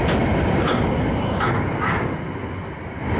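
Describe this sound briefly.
A long string of empty steel coal gondola wagons rolls past close by, their wheels clattering and rumbling on the rails in a loud, continuous noise.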